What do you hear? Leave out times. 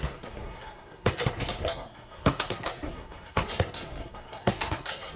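Gloved punches landing on a heavy bag hung from a free-standing frame.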